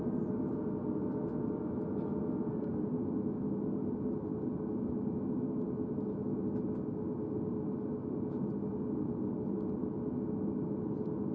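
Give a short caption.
Steady cabin hum inside a Boeing 737 MAX 8 standing at the gate.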